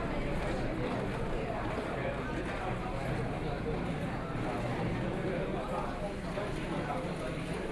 Kaohsiung Main Station, Taiwan - Walking in the station
Walking in the station, Warning sound broadcasting